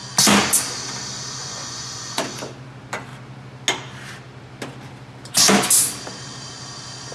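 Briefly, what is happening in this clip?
Pneumatic tabletop piston filler cycling.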